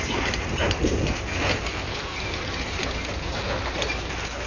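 Loaded trailer rolling slowly over a rough dirt road, with irregular knocks and rattles over a rough, uneven rolling noise.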